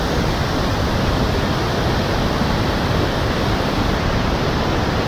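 Vernal Fall pouring over its granite brink at close range: a steady, unbroken rush of falling water.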